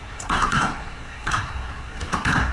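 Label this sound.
keyboard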